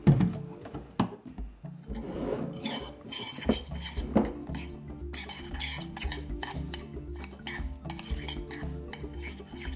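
A metal spoon stirs a thick marinade paste of ground seasonings and vegetable oil in a ceramic bowl, scraping and clinking against the bowl. The strokes are sparse at first and come quick and steady from about three and a half seconds in.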